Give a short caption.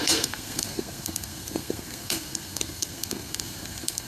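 Split-wood kindling fire crackling in a small folding metal stove, with many sharp, irregular pops and snaps over a low hiss.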